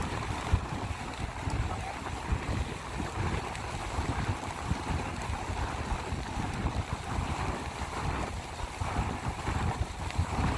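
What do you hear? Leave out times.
Passenger speedboat under way: steady engine drone mixed with rushing water and wind.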